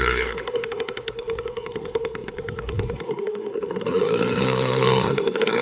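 Yamaha PW50 mini dirt bike's small two-stroke single-cylinder engine revving as the bike pulls away. It fades as the bike rides off, then grows louder again with rising revs from about four seconds in as it comes back.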